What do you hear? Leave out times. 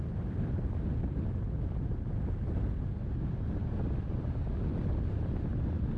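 Steady low rumble of road and wind noise from a moving car, with wind buffeting the microphone.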